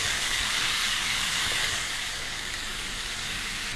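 Cod fillets sizzling steadily in a hot frying pan, with a brief click near the end.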